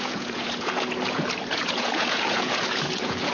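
A hooked false albacore thrashing and splashing at the surface beside the boat, with a steady low hum underneath.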